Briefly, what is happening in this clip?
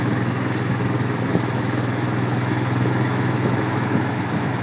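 A motor vehicle's engine running at low speed, a steady low hum that shifts a little in pitch.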